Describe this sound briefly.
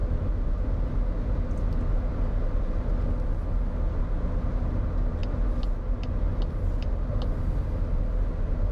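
A VW Golf Mk8.5 Variant with the 1.5 eTSI turbo petrol engine on the move: loud, steady low road-and-engine rumble.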